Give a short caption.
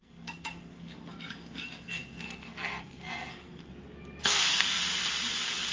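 A ghavan rice-and-lentil pancake frying on a tava.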